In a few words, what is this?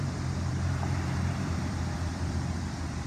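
bell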